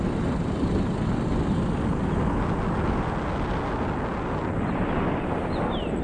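Wind buffeting the microphone, a loud steady rush that cuts in abruptly, as on a moving ride; a few short high chirps sound briefly near the end.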